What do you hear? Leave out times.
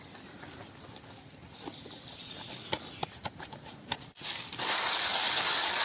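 Hands mixing flour and water into dough in an aluminium pan, with soft scattered rustles and taps.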